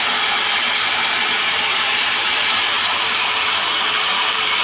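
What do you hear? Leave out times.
Electric angle grinder with a cut-off disc grinding a small metal part, running steadily.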